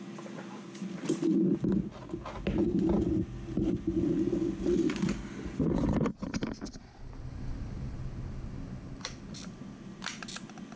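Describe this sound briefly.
Scattered clicks and knocks of hands handling small plastic parts and cables on an RC crawler, over a steady hum.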